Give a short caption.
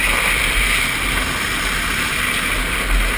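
Wind buffeting the microphone of a helmet camera while riding a drift trike downhill, mixed with the steady rolling and scraping of hard plastic drift-trike wheels on asphalt.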